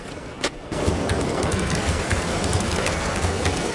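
Wind rushing over the camera microphone in skydiving freefall: a loud, steady rush with low buffeting that starts about a second in, after a quieter stretch with two sharp clicks.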